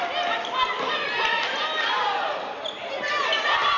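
Basketball being dribbled on a hardwood court, with players and bench voices calling out over the play.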